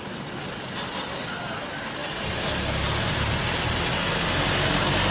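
A small truck's engine and tyres approaching along an empty road, growing steadily louder from about halfway through as it draws near.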